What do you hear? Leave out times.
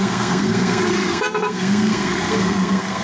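Off-road vehicle engine revving up and down again and again, as when working through deep mud.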